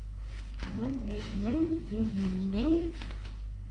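A woman humming softly to herself, a few rising and falling notes lasting about two seconds, starting about a second in, over a steady low background hum.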